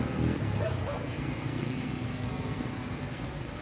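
A steady low engine hum from a running motor, with a dog barking twice about a second in.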